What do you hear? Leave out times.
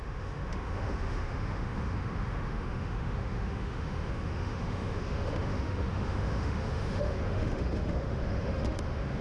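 Wind rumbling over a bicycle-mounted action camera's microphone as it rides, mixed with passing road traffic.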